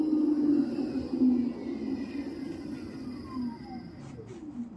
Soundscapes > Urban
final tram 35
tram, hervanta, finland